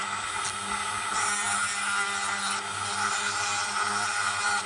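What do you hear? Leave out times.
Dremel rotary tool running at high speed, spinning an olive-pit prayer bead on a needle mandrel.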